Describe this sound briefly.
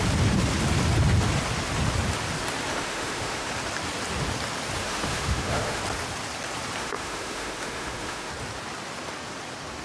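Fish frying in hot oil in a pot over a fire.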